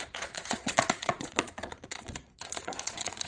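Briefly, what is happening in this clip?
Action figure packaging being handled as the figure and its accessories are pulled out.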